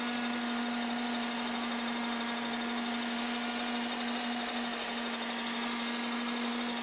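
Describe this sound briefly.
Radio-controlled model helicopter's small engine running at a steady high-pitched whine as the helicopter hovers.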